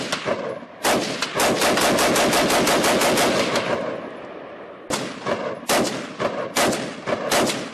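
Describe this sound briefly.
Gunfire from an AR-15-style rifle: a single shot.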